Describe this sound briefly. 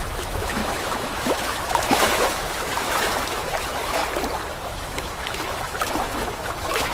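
Small stream babbling and gurgling over stones.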